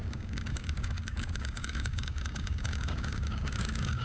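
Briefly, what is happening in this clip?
Wind buffeting the microphone of a mountain bike rolling fast down a dirt and gravel trail, with the crunch of knobby tyres and many small clicks and rattles as the bike hits bumps and stones. The rush grows louder as speed builds.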